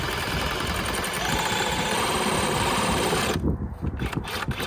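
A thin saw blade rasping steadily through PVC pipe inside a glued fitting, cutting the pipe stub out so the fitting can be removed; it stops about three and a half seconds in, followed by a few light clicks.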